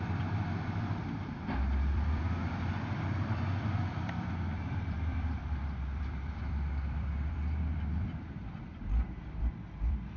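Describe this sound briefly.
Galion 850 motor grader's diesel engine running as the machine drives across the yard, its note shifting a couple of times.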